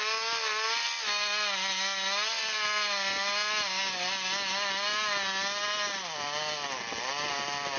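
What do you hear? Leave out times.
Chainsaw running under load, cutting into the trunk of a sugar maple.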